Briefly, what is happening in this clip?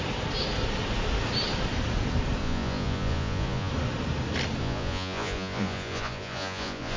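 Outdoor flood-scene ambience with a low wind rumble.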